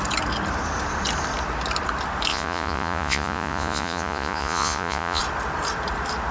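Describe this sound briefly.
Close-up chewing and biting of fried fish and french fries, with many small scattered mouth clicks and crunches, over a steady low hum.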